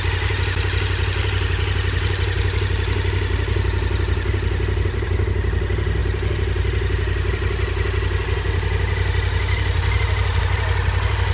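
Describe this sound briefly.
KTM 1290 Super Adventure S's 1301 cc V-twin engine idling steadily, with a deep low hum.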